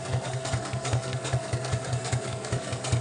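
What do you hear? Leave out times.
Brother electric sewing machine running steadily at speed, the needle stitching in a fast, even rattle over a steady motor hum.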